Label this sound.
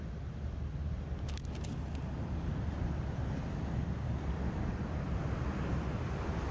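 ocean waves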